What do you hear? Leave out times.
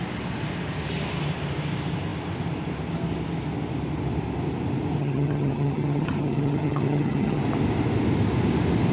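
Diesel locomotive running slowly into a station, its engine rumble growing steadily louder as it approaches.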